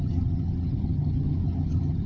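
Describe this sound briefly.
Steady low rumble of background noise.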